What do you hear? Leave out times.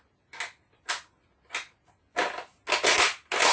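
A series of sharp plastic clicks and clacks from a Zuru X-Shot Regenerator toy foam-dart blaster being handled and worked, about a dozen in all.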